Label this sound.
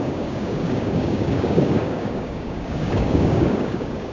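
ocean waves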